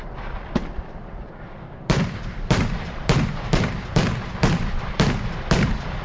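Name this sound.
fireworks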